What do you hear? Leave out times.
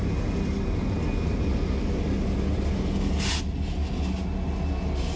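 Loaded coal train rolling past: a heavy, steady rumble of the cars with scattered wheel clicks over the rail joints.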